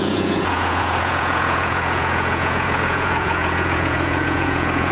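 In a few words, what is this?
diesel truck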